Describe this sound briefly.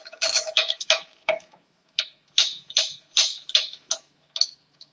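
Ratchet wrench clicking in short, irregular runs as a nut is backed off.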